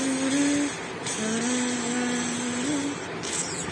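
A person humming two long held notes, the first ending about a second in and the second lasting about a second and a half, with a small step up in pitch at its end.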